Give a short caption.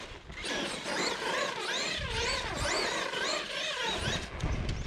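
Traxxas E-Maxx's VXL 3500 kV brushless motor on 4S LiPo whining up and down in pitch as the throttle is punched and let off again and again, over drivetrain and tyre noise.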